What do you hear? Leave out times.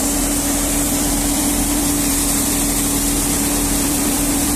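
Tractor-powered paddy thresher running steadily while paddy bundles are fed through it.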